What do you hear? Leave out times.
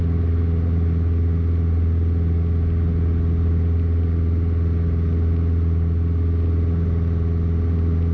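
Single-engine propeller plane's piston engine and propeller at takeoff power, a steady deep drone heard inside the cockpit through the takeoff roll, liftoff and initial climb.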